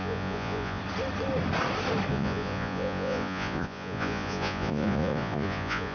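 Utility knife cutting into a dried tiger shark jaw, with one sharp crack about four seconds in, over a steady low hum.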